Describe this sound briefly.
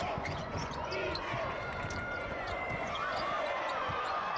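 Live high school basketball game in an arena: a ball dribbling on the hardwood court.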